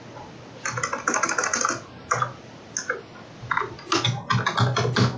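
Typing on a computer keyboard: after a brief pause, a quick run of keystrokes about half a second in, a few single taps, then a denser run of keystrokes near the end.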